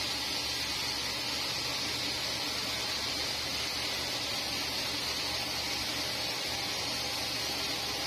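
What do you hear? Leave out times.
Vertical band sawmill running and sawing through a teak log: a steady, even noise of motor and blade, with a hum underneath.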